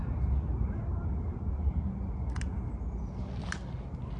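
Two sharp clicks of a long-nose butane utility lighter's igniter, a little over a second apart, the second louder, as it is worked at the kindling in a fire pit.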